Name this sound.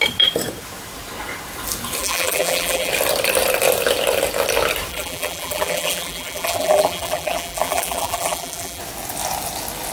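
milling machine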